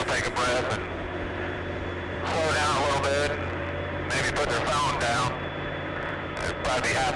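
Speech in short phrases over the steady low drone of a vehicle engine. The drone is a little stronger through the middle.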